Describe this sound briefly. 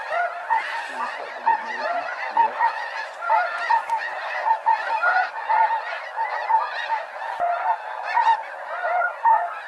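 A large flock of snow geese calling nonstop overhead, a dense chorus of overlapping high, short honks as the birds circle.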